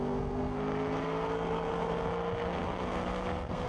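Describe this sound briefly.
A motorcycle engine running at speed, with wind rush on the microphone.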